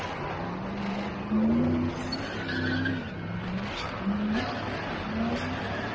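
Ford 5.0 fuel-injected V8 of a drifting 1986 Isuzu Pup pickup, revving up and down again and again under throttle, over the hiss of sliding tyres. It is loudest about a second in.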